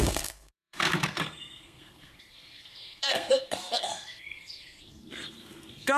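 A yell cut off by a loud crash as a person hits the ground after falling from an upstairs window, with a second thud about half a second in. Then quiet outdoor ambience with faint bird chirps and a few short knocks.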